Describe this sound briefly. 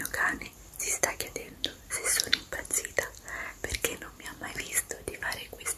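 A woman whispering in Italian close to the microphone, broken by short clicks.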